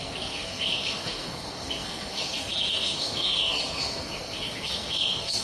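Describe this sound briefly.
Forest ambience: a steady faint high insect drone.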